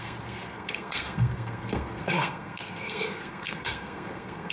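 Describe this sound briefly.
Chopsticks and spoons clicking against plates and bowls as two people eat.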